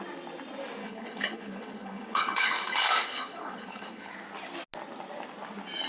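A stainless steel lid clanking twice against a clay cooking pot as it is handled, about two seconds in, over a low steady hum.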